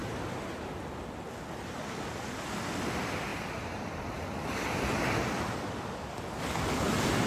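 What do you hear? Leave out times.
Sea waves breaking and washing.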